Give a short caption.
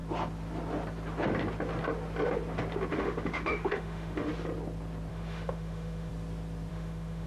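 Rotary-dial telephone being dialled: several short spells of clicking as the dial spins back after each digit, over a steady low hum. Some handling clatter of the phone comes first.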